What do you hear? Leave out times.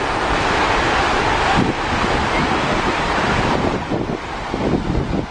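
Steady rushing of sea surf mixed with wind, and wind gusting on the microphone as a low rumble.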